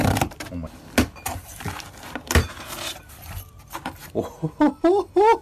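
Packing tape pulled off a cardboard box and the flaps opened, with cardboard rustling and several sharp rips and snaps. About four and a half seconds in, a man's drawn-out, wavering "ohhh" comes in, bending up and down in pitch.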